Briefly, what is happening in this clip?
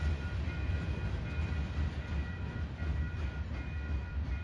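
Train rolling past.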